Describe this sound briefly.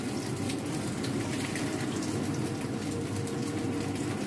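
Hot oil sizzling steadily in a frying pan where slices of steamed turnip cake (lobak pudding) are frying.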